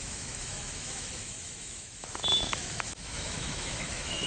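Heavy rain pouring in a hailstorm, a steady hiss. Around the middle come a few sharp knocks and a short high beep, and near the end another short high tone.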